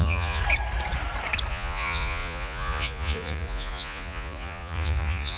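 Badminton doubles rally on a wooden gym floor, with repeated sharp cracks of rackets striking the shuttlecock. Feet thud and shoes squeak on the boards, and everything echoes in a large hall.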